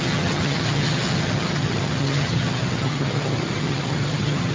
Sitra, Bahrain - Palm Leaves in the Wind - Sitra Port, Bahrain
Recording of a Palm tree in the wind at the fisherman's port, Sitra Kingdom of Bahrain.